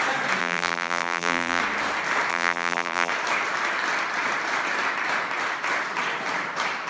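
Audience applauding: dense, steady clapping that holds at one level throughout.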